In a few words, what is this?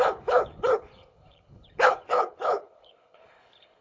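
dog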